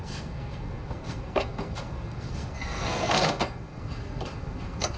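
Small dash parts being handled and fitted onto a plastic dash bezel: scattered clicks and taps of plastic pieces, with a short noisy whirring burst about three seconds in.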